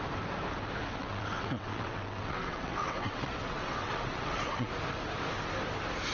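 Steady road traffic noise, a continuous rush of passing and idling vehicles, with a low engine hum for a moment in the middle and a few faint knocks.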